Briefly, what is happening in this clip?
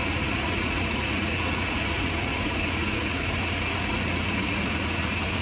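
Band sawmill running steadily, its blade ripping lengthwise through a trembesi (rain tree) cant, with a steady hiss from the cut over the hum of the mill's drive.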